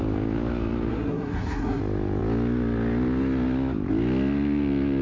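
Honda CRF450R single-cylinder four-stroke dirt bike engine running hard under throttle on sand. Its pitch drops briefly about one and a half seconds in and again about four seconds in, then climbs and holds.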